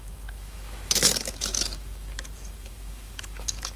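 Go stones being handled on a vertical demonstration board: a few light clicks, and about a second in a dense clatter of just under a second as several stones are taken off and gathered in the hand. A steady low hum runs underneath.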